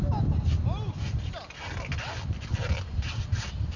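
Short shouted calls from voices around a football pitch, heard at a distance over a low rumble.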